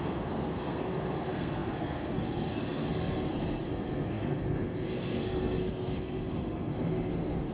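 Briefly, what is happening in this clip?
Boeing 767 airliner's twin jet engines running at low thrust as it taxis, a steady rumble with a high whine that grows slowly louder as the aircraft draws near.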